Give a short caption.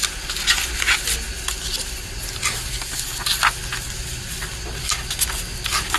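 Paper inserts and a lyric booklet being handled: sheets slide and rustle.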